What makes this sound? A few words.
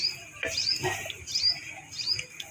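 bird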